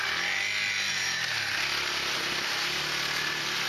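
Trail motorcycle engine revving up and down repeatedly as the bike rides through a shallow river, with water splashing and spraying from the wheels.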